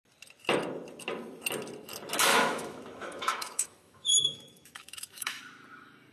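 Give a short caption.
Metal padlock and door hasp clicking and rattling as the lock is unlocked and pulled off.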